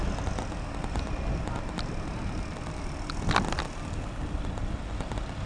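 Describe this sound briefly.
Steady motor-traffic rumble heard from a moving bike.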